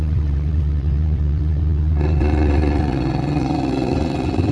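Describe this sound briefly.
Car driving, heard from inside the cabin: a steady low engine and road rumble.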